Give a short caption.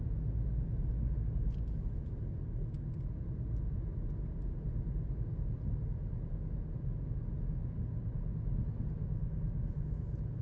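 Steady low rumble of a car driving at a constant speed on a paved road: tyre and engine noise heard from inside the cabin.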